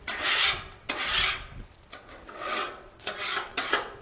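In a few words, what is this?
griddle scraping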